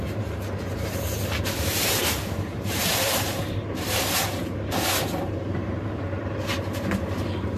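Electric fan on a stove's chimney pipe running with a steady low hum, with a few short rustling, clattering noises about two, three, four and five seconds in.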